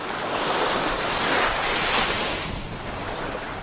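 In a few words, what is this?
waves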